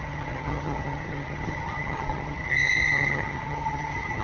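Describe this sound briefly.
Metro train running, heard from inside the carriage: a steady low rumble.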